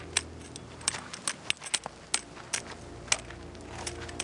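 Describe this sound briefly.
A bamboo walking cane tapping and poking on stony dirt ground.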